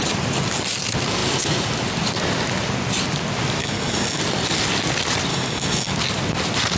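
Fibrous tulip tree bark being pulled apart by hand on a dead branch: faint rustling and tearing of the stringy strands, with a louder tear about a second in and a few sharp clicks near the end.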